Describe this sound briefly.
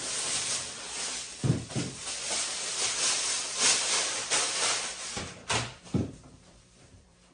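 A plastic shopping bag rustling and crinkling as it is handled, with a few dull knocks in between.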